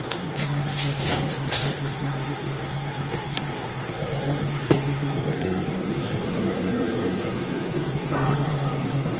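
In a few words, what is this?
kitchen handling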